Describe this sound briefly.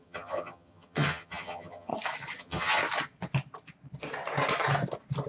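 Hockey card pack wrappers being torn open and crinkled, with cards rustling in the hands.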